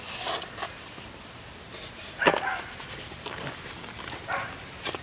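A dog barks once, sudden and short, about halfway through, over faint short knocks and scrapes.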